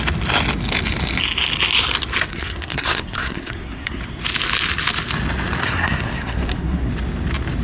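A small wrapping packet being opened and unwrapped by hand. The thin tissue paper and plastic crinkle and rustle in a continuous run of small crackles.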